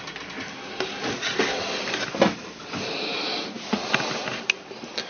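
A few soft knocks and rustles over quiet small-room tone, the clearest knock about halfway through.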